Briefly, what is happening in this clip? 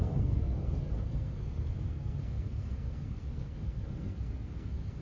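Heavy rain with rolling thunder, picked up by a mobile phone's microphone.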